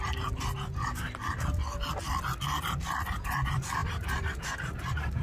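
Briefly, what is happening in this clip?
English bulldog panting in quick, even breaths.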